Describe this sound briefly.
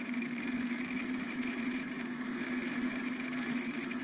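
Warco metal lathe running steadily while a 6.8 mm twist drill cuts into a metal part, opening a pilot hole to tapping size for an M8 thread.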